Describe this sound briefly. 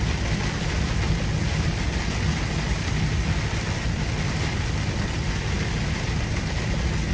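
Steady drone of a semi truck's diesel engine and tyres on a wet highway, heard inside the cab while driving: a strong low rumble under an even hiss of road and spray noise, with a faint steady high whine.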